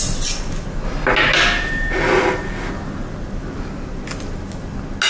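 Metal spoon clinking and scraping against a ceramic plate: a few short clinks, the loudest about a second in with a brief ringing, and two more near the end.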